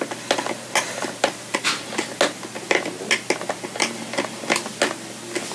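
Hand screwdriver turning a face-mask screw into the plastic shell of a football helmet: a run of light, uneven clicks and ticks, about three a second.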